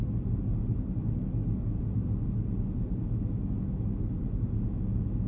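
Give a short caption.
Steady low roar of engines and airflow inside the cabin of a Boeing 737-300 descending to land, heard from a seat over the wing.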